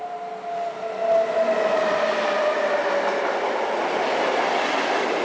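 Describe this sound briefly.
SBB electric locomotive and passenger coaches passing along the platform.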